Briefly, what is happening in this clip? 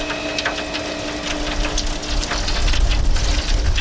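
Weber rotisserie's electric motor whirring steadily as the spit turns, with the crackle of baste dripping into the hot drip pan below.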